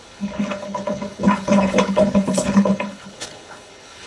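Hoover washing machine with water rushing through it for about three seconds, loudest in the second half, then dying away.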